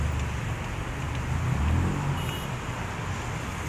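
Steady road traffic noise from dense cars and motorbikes on a multi-lane road, a continuous low rumble of engines and tyres that swells slightly about two seconds in.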